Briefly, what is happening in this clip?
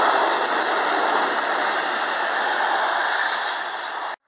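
Freight train of hopper wagons passing.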